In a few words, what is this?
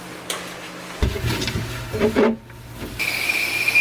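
kettle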